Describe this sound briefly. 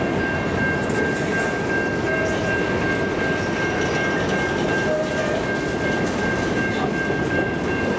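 Covered hopper cars of a freight train rolling past.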